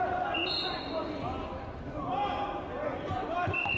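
Crowd voices in a gym, then near the end a single long, steady referee's whistle blast with a sharp knock just before it. The whistle signals the start of wrestling from the referee's position.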